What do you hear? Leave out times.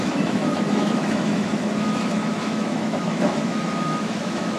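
Diesel bulldozers running steadily while working sand.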